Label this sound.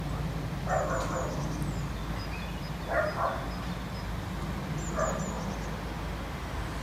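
dog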